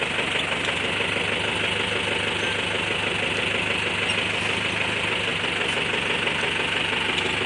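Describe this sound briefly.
Mahindra Arjun Novo 605 tractor's four-cylinder diesel engine running steadily.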